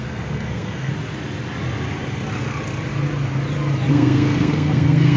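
A motor vehicle's engine running steadily, growing louder through the second half and loudest near the end as it approaches.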